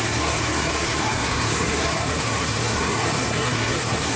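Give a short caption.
Scrap car-shell baler's hydraulic power unit running steadily while it works the grab arm.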